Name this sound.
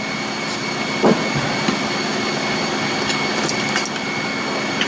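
taps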